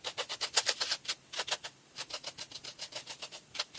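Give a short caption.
Paint brush dabbing and scratching paint onto carved styrofoam.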